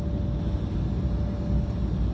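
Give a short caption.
Steady cabin noise of a jet airliner in flight: engine and airflow noise heaviest in the low range, with one constant hum-like tone above it.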